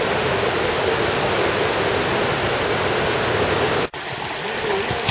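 Mountain stream rushing steadily over rocks. About three and a half seconds in, the sound cuts to a quieter, closer stretch of the stream with gurgling water.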